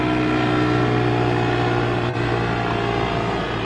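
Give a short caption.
Paramotor's small engine and propeller droning steadily as it flies low overhead.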